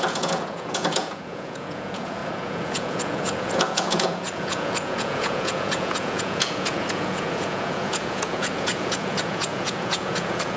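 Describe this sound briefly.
Rapid, continuous mechanical clattering, like a small machine running, with many quick clicks close together throughout.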